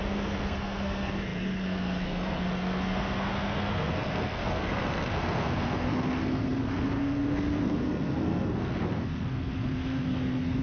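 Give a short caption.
Sport motorcycle engine heard from onboard at a steady road pace under heavy wind noise.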